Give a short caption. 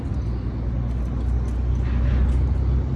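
Steady low rumble of road traffic, swelling and easing as vehicles pass.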